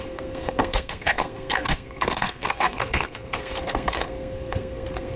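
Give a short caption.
Stiff clear plastic blister packaging being pried open and handled: irregular clicks, crackles and snaps of the plastic.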